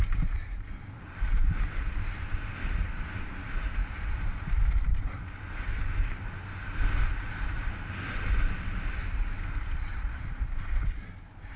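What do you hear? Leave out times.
Wind rushing over a helmet-mounted camera's microphone as a downhill mountain bike speeds down a rough dirt trail, with a constant low rumble and rattle from the bike over the bumps.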